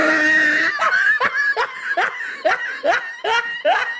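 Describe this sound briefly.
Loud, hearty human laughter: a wavering giggle.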